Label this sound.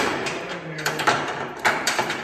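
chain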